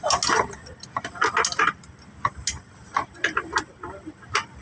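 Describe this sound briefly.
Ratchet wrench clicking as it turns a 22 mm deep socket on the aircon belt idler adjuster bolt, loosening it to slacken the A/C belt.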